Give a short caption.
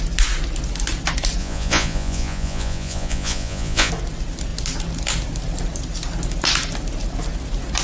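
Wood fire burning in a brick fireplace: the firewood crackles and pops with frequent, irregular sharp snaps, a few of them louder, over a low steady background.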